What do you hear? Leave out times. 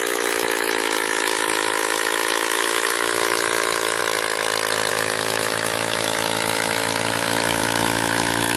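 187 cc motorcycle engine running under load, driving a chain-coupled self-priming water pump.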